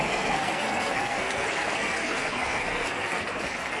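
Audience applauding, a steady dense clapping.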